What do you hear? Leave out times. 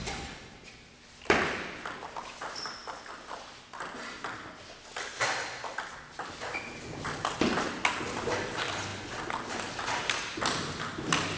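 Table tennis ball in a rally.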